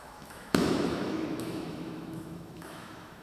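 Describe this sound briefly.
Table tennis ball clicking off bats and table in a rally, the hits coming at uneven intervals.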